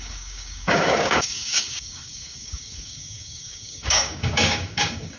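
A glass sliding door being cleaned by hand with a cloth: short rubbing and scraping noises on the glass and frame, with a sharp knock about one and a half seconds in and a few quick scrubs near the end.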